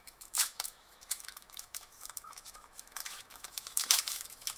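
Foil wrapper of a trading card pack being torn open and crinkled by hand: a run of short crackles and rips, the loudest about half a second in and about four seconds in.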